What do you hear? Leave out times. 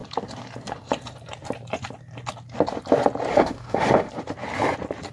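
A dog eating a soft, wet meal of chicken, cabbage, spinach and rice from a bowl: a dense, irregular run of wet chewing, smacking and licking.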